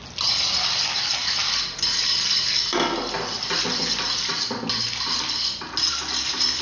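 A metal fork stirring and tossing fresh fettuccine in a stainless steel frying pan, scraping against the pan, starting about half a second in. The butter, parmesan and starchy cooking water are being worked into an emulsified sauce.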